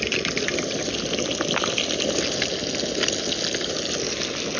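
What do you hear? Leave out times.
Breaded fish frying in hot oil: a steady sizzle with scattered crackling pops.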